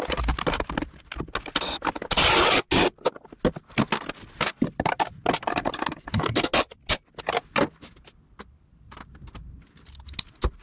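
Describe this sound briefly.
Hand and cordless tools working steel bolts on a snowcat's differential: short runs of a cordless ratchet, the clicking of a hand ratchet, and bolts and tools clinking and scraping on metal as the pinion nose-cone bolts are taken out. It comes as an uneven string of sharp clicks and clanks.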